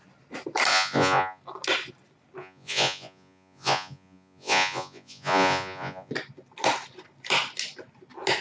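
Trading cards and foil card-pack wrappers being handled: a string of short, sharp snaps and crinkles, one or two a second, unevenly spaced.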